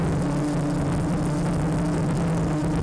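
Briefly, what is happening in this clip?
ZMR250 racing quadcopter's brushless motors and propellers buzzing loudly as it flies, their pitch rising and falling constantly with the throttle, over a heavy rush of wind noise picked up by the onboard camera.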